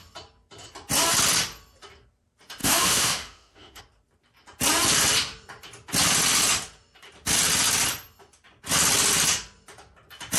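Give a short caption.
Impact wrench with an 80 ft-lb torque stick running in wheel lug bolts: about ten short rattling bursts of hammering, one bolt after another, with brief pauses between them. The torque stick keeps the bolts from being over-tightened; final torque to 100 ft-lb is set later with a torque wrench.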